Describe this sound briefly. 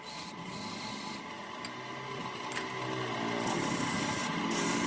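A turning tool scraping against wood spinning on a wood lathe, over a steady hum. The scraping stops and resumes many times in short breaks.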